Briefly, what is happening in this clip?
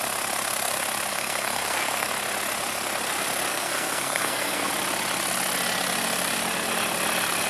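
Cessna 152's Lycoming O-235 four-cylinder engine and propeller running at low taxi power.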